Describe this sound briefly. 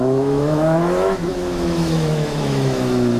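Honda CBR600RR's inline-four engine through a Yoshimura exhaust.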